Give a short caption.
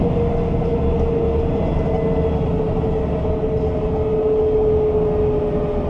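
Mercedes-Benz O345 city bus with a ZF 4HP-500 automatic gearbox pulling away.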